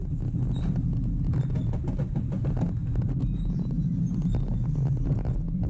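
Roller coaster train running along its steel track: a steady low rumble with a fast, continuous rattle of clicks from the wheels.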